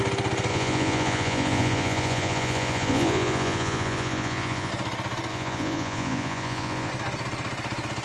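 Race GSR 125 motorcycle engine idling steadily with a fast, even pulse.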